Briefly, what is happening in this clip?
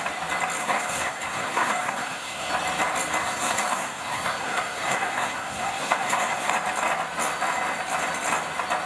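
Electric hand mixer running steadily at high speed, a motor whine over the clatter of its two wire beaters whipping butter in a glass bowl: the first beating of the butter for buttercream.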